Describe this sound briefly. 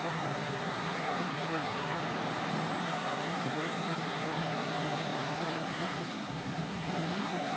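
A fire engine's diesel engine idling steadily in its station bay, with cars passing on the street in front.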